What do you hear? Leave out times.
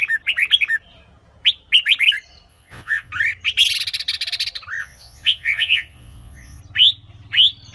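Red-whiskered bulbul singing.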